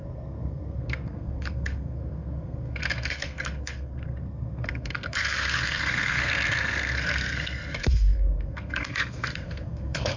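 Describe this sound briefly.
Diecast metal model cars handled in the hands: many small clicks and taps as their opening doors are worked and the cars knock against each other.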